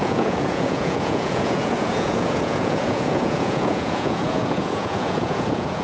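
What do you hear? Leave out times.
AC Cobra replica driving at speed with its cockpit open, the engine running under a steady rush of wind buffeting the microphone.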